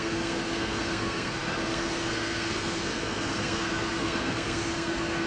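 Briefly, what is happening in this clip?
Airliner engines running.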